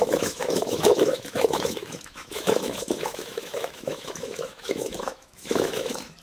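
Potato wedges being tossed with spices in a stainless steel mixing bowl: repeated tumbling and scraping of the wedges against the metal, in uneven shakes. The shaking stops shortly before the end, followed by one sharp click.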